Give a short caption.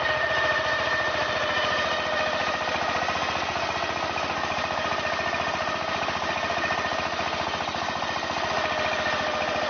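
Single-cylinder diesel engine of a two-wheel power tiller running steadily with a fast, even chugging beat while it drives the rotary tiller through the soil.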